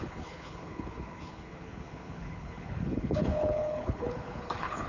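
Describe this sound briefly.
R68A subway train standing at a station platform with its equipment humming steadily.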